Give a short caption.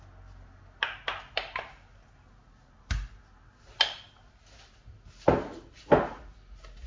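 Irregular light knocks and clicks of kitchen work: utensils, dishes and a baking tray being handled.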